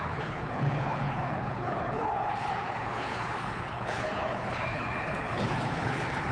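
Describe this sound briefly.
Ice hockey game sounds in an indoor rink: a steady hiss of skates on the ice, with short shouts from players and onlookers and a few sharp knocks of sticks or the puck.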